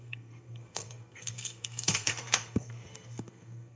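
Light plastic clicks and rattles from a handled plastic measuring spoon, growing into a quick flurry of clicks in the middle, as a teaspoon of borax powder is tipped into a bowl of water.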